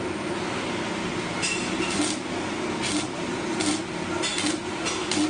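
Stick arc welding on steel square tubing: the electrode arc hissing steadily, broken by louder sharp crackles every half second or so, over a steady low hum.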